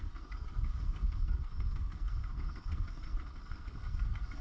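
Kubota ZT140 walking tractor's single-cylinder diesel engine running at a steady idle, a deep rumble with a rapid, even knock of its firing strokes.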